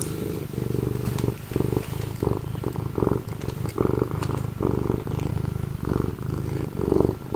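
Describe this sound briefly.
Black-and-white domestic cat purring steadily while eating, with the irregular crunching of dry kibble being chewed.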